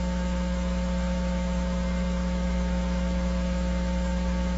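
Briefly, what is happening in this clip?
Steady electrical mains hum: a low tone with a buzz of higher overtones that never changes. No crowd or ring sounds come through.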